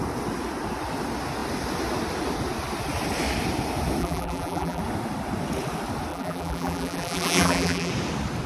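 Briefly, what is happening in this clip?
Ocean surf washing steadily at the shoreline, with wind buffeting the microphone.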